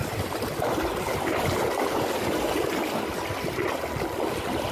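Small sea waves lapping and splashing against shoreline rocks, with a couple of louder splashes, about one and a half seconds in and near the end.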